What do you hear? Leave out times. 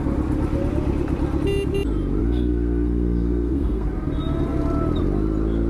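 Kawasaki Z900's inline-four engine revving up and easing back several times, its pitch rising and falling, over a steady low rumble.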